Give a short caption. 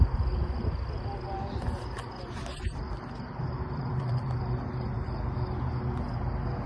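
Insects, such as crickets, trill steadily over a low, steady hum.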